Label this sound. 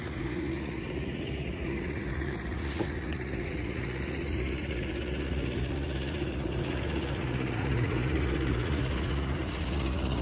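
engine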